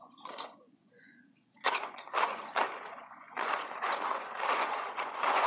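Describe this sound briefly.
Plastic LEGO bricks clattering and sloshing in a plastic tub of hydrogen peroxide as a rubber-gloved hand pushes them down and shifts them between tubs.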